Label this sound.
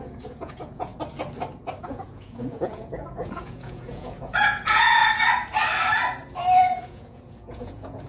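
rooster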